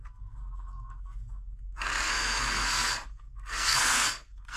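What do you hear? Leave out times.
Bosch GST 18V-LI cordless jigsaw's motor, its housing opened, triggered on and off about twenty times in a row during a bench test.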